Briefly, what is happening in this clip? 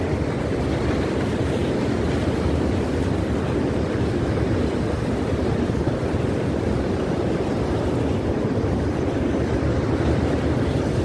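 Long freight train of tank wagons rolling past close by: a steady, loud rumble and rush of the wheels on the rails.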